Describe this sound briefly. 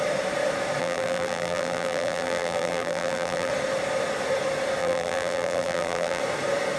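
Forge burner running steadily, a constant rushing noise with an even hum through it, while a titanium piece heats toward a glow.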